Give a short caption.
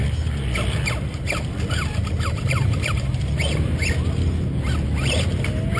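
Electric RC rock-crawler truck working over rocks: short, irregular whines and clicks from its motor and drivetrain, over a steady low rumble.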